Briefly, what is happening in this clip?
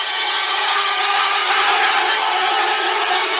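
A pack of mini late model dirt race cars running laps, several engines overlapping with their pitch slowly rising and falling as they go through the turns and down the straights.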